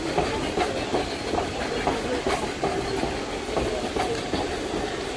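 Steam-hauled passenger train rolling along the track, heard from aboard a coach: a steady rumble with the wheels clicking and clattering over the rail joints.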